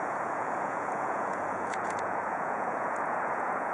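Steady rushing noise of a city river bank: flowing river water blended with the hum of distant traffic. A couple of faint clicks come about two seconds in.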